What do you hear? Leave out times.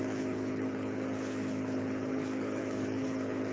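Speedboat engine running at a steady drone.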